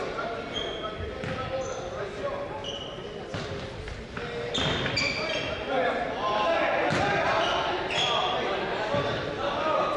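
A futsal ball is kicked and bounces on a hardwood gym floor, a thud every second or two, while sneakers squeak on the boards. Players call out between them, and everything echoes in the large hall.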